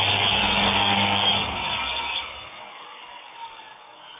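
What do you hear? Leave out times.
Electric circular saw running at full speed.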